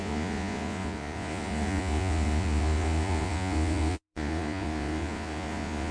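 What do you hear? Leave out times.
Diesel engine of heavy construction machinery running with a steady hum and low rumble.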